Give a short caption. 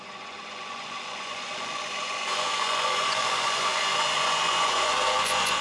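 Small Forte BGM 0725 bench grinder motor coming up to speed and running with a steady whine.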